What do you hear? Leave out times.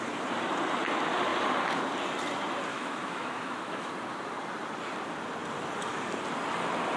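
Road traffic noise.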